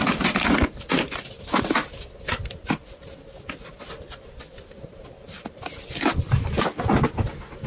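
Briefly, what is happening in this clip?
Objects being handled: irregular sharp clicks, taps and scratches.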